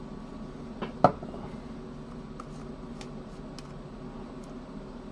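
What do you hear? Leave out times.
Small hard objects handled on a desk: sparse light clicks and taps.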